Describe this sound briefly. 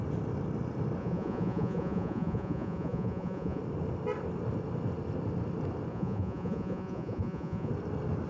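Riding a motorcycle: steady wind rush on the microphone over the motorcycle's running engine, growing slightly louder as it goes.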